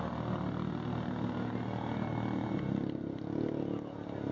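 Lifted side-by-side's engine running under load as the machine churns through deep mud and water, the note steady and loud throughout.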